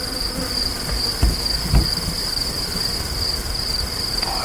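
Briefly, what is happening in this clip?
A steady, high-pitched chorus of insects trilling without a break, over a low rumble, with a few brief knocks and clicks scattered through.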